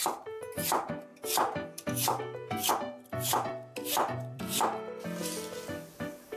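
Kitchen knife chopping on a cutting board: about eight slow, evenly spaced strokes, roughly one every two-thirds of a second, then stopping.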